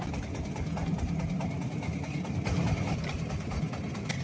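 Small fishing boat's engine idling with a steady low rumble. There is a single sharp click near the end.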